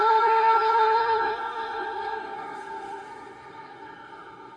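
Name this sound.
train horn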